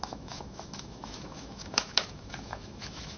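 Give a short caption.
A sheet of A4 paper being folded and creased by hand: crisp rustling and crinkling with many short, sharp crackles as the folds are pressed flat.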